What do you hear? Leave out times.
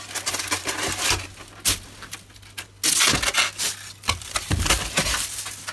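Aluminium foil crinkling and rustling in irregular bursts, with several sharp crackles, over a faint steady low hum.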